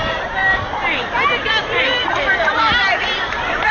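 Many overlapping voices, much of it high-pitched like children, chattering and calling out at once with no single clear speaker.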